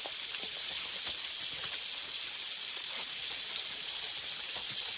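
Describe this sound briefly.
Steady high hiss.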